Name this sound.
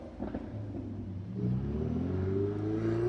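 sports car engine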